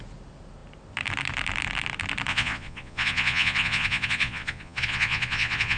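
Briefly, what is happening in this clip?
Mechanical keyboard typing: a KBDFANS Odin V2 with lubed Gateron Yellow linear switches, a PC plate and full foam, typed on quickly.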